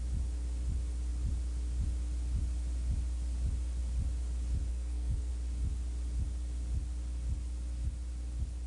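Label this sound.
electrical hum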